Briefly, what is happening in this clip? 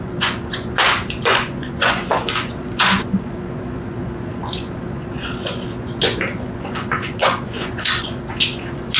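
Close-miked chewing of sweet granadilla pulp.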